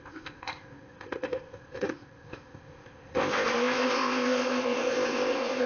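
A few light knocks and clicks, then a countertop blender switched on about three and a half seconds in: its motor spins up and runs loud and steady at full speed, emulsifying egg, garlic, mint and lime into a mayonnaise-style sauce.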